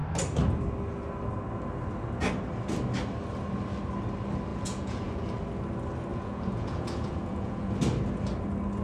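Indoor room ambience: a steady low background hum with about eight short, sharp knocks and clicks scattered through it.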